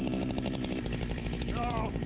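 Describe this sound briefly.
Large two-stroke chainsaw with a long bar cutting the face notch into a 26-inch Douglas fir. The engine revs up and falls back again and again as the saw goes into and out of the cut.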